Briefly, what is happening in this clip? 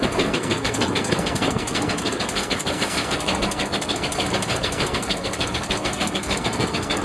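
Baker steam traction engine working under load as it pulls a gang plow, heard close up from the footplate: a loud, steady, rapid mechanical beat that runs on without a break.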